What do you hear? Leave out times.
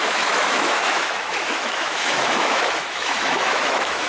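Waves washing in.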